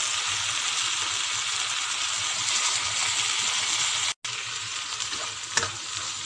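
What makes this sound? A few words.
frying vegetables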